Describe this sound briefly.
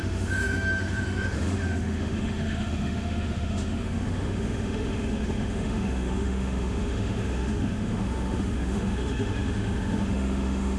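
ATV engine running steadily under way on a dirt trail.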